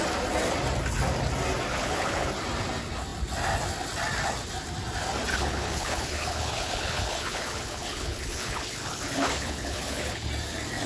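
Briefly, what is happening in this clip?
Pressure washer jet spraying water against a car body, a steady loud hiss that rises and falls slightly as the spray moves.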